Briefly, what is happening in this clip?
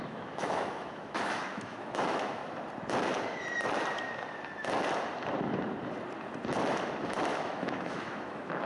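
Fireworks and firecrackers going off all around in a continuous barrage of dense, overlapping bangs and crackles with no pause.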